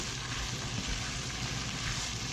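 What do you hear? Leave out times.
Pork intestines and sliced onion in chili sauce sizzling in a nonstick frying pan as they are stir-fried, with a steady hiss and a few light knocks and scrapes of the spatula against the pan.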